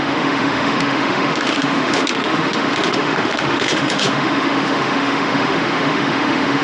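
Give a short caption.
Plastic microwave rice pouch crinkling as it is handled over a pot of steaming rice, in a string of short crackles, over a steady low hum.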